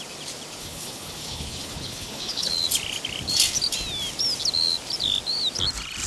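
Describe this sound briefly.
Songbirds chirping and trilling, with many quick calls overlapping, over a low, uneven rumble.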